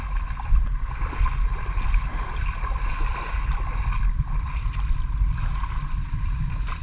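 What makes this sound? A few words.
water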